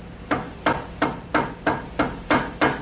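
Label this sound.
wrench bar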